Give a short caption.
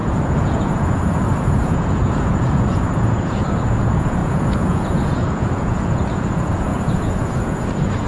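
Fillet knife working on a fish on wooden dock boards, with a few short sharp clicks of the blade against the wood. Under it runs a steady low background noise and a thin steady high whine.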